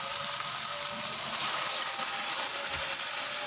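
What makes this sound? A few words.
frying pan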